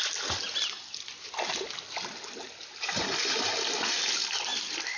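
River water splashing as a person moves about in it, with several sharp splashes through it.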